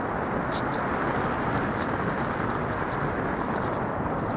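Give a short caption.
Steady rush of airflow over a camera riding on a model aircraft in flight, with faint high ticks now and then.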